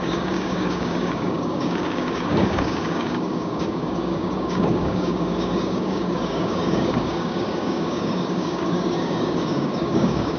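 Car driving on a wet road, heard from inside the cabin: a steady mix of engine hum and tyre hiss, with a few brief thumps.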